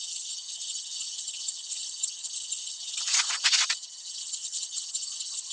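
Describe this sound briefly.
Rapid, dense clicking and rattling of a laptop keyboard being typed on, heard thin and high with no low end.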